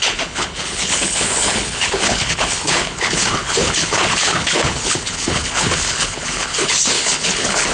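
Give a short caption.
Several people's hurried footsteps through undergrowth, a quick irregular run of steps with rustling of plants.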